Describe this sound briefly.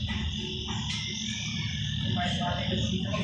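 A steady, high-pitched chorus of calling animals, over a low rumble.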